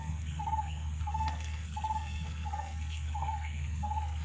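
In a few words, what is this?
animal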